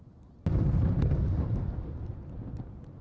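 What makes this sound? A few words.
firework shell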